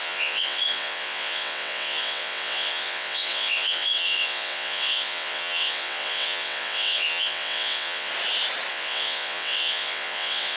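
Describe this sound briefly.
Birds chirping over a steady rushing background noise.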